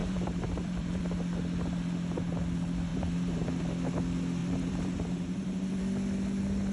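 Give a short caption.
Lamborghini Aventador's V12 running at a steady cruise.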